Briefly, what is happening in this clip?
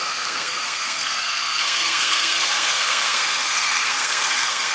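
Model railway goods train running round the layout: the steady whirr of the small electric locomotive motor and the rattle of wagon wheels on the track.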